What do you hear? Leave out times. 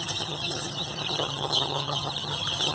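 A brood of bantam chicks peeping continuously, many high calls overlapping.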